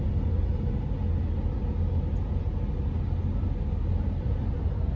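Steady low rumble of road and engine noise inside the cabin of a Mercedes-Benz Sprinter van on the move.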